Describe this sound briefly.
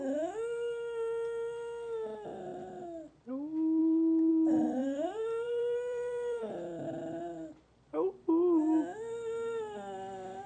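Shetland sheepdog howling, about seven drawn-out howls that rise and fall in pitch with short breaks between them. The dog is still drugged, hours after hip surgery.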